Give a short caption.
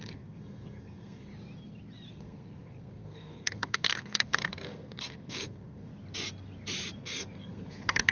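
Aerosol can of spray paint being shaken.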